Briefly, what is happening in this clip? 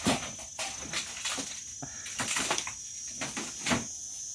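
Insects chirping steadily in a high, thin drone.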